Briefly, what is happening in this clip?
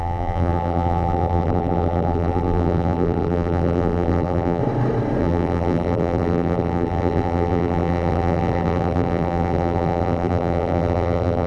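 Foxbat A22LS light aircraft's engine and propeller running at low, taxiing power, heard from inside the cockpit.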